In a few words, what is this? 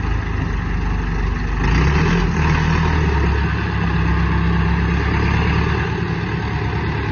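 tractor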